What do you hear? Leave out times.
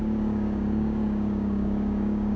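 ATV engine running at steady high revs.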